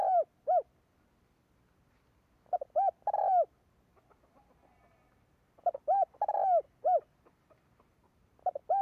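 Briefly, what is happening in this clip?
Spotted dove cooing.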